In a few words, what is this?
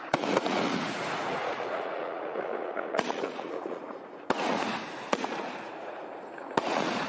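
fireworks cake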